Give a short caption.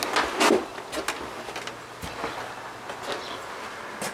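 Footsteps and scuffs on a debris-strewn tile floor.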